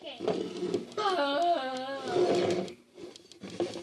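A person's voice making a long, wavering, wordless growl, starting about a second in and lasting nearly two seconds, while the plastic lid of a small snail tank clicks as it is lifted off.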